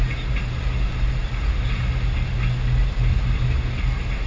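Freight train of boxcars rolling past: a steady low rumble with faint, scattered clicking of wheels on the rails.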